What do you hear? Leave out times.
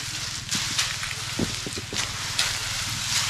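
Dry harvested chickpea plants rustling and crackling as a long wooden pole drags and shoves the heaped stalks on a cart.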